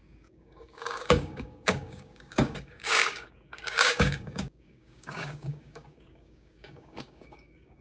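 Small household objects being handled on a counter: a jar lid and a plastic supplement bottle being closed and opened. The sound is a run of sharp clicks and knocks with two short rattling bursts, then a few lighter clicks near the end.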